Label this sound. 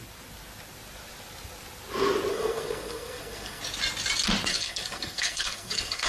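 metal clinking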